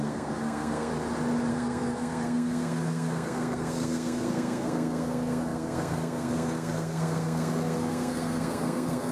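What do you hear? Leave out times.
A diesel multiple unit passes at speed with a rush of wheel and rail clatter.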